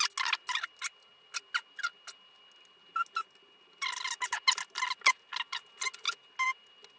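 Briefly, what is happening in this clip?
Fast-forwarded, pitched-up sound of a small Phillips screwdriver taking tiny screws out of a Lenovo ThinkPad T430's screen frame: a quick scatter of high clicks and chirps.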